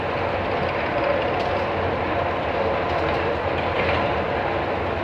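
Steady mechanical rumble with a faint hum, unchanging, with no distinct knocks or events.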